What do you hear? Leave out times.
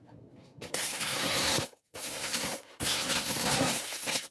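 Angle grinder running steadily with a high whine as it strips bark from a tree branch.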